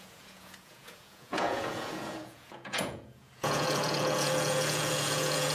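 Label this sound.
wood lathe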